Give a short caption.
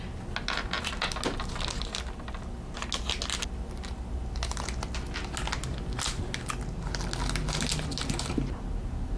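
Small plastic GoGo Gachas toy capsule being opened by hand: bursts of plastic crinkling and clicking.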